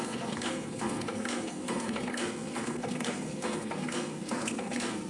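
Metal shaper running a cut in steel with a slotting tool: a steady motor and drive hum, with a regular clack and ratchet click as the ram strokes back and forth and the clapper box lifts and drops on each return.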